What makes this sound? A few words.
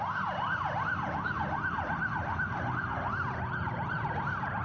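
siren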